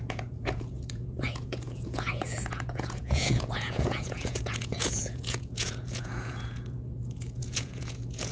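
Slime being squished and poked by hand, giving many small sharp crackles and clicks, with one louder knock about three seconds in.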